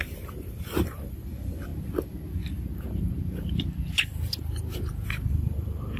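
Macaques biting into and chewing ripe mango, heard as a scattering of short sharp clicks. One sharp click about three and a half seconds in is the loudest.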